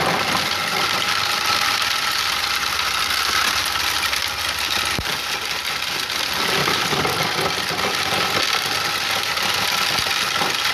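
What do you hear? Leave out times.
Motor-driven homemade wooden corn sheller running steadily with a constant whine. Its sound swells a few times as maize cobs are fed through and stripped of their kernels.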